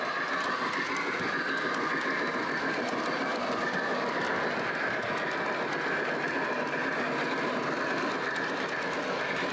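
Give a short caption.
O gauge model train running along three-rail track, heard from a car in the train: a steady rolling rumble of wheels on the rails.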